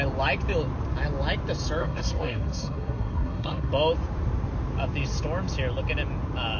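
Steady low road and engine rumble inside a car driving at highway speed, with a voice talking over it.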